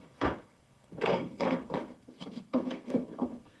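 Several sharp, irregular knocks with light rubbing in between, as small wooden boards and tools are set down and handled on a wooden work table; the loudest knock comes about a second in.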